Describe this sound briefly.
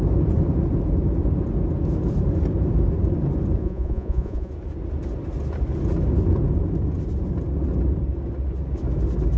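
Steady low rumble of a car driving on the road, engine and tyre noise with no distinct events.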